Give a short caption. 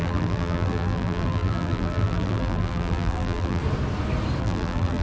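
Steady low rumble of background ambience, with faint voices in the background.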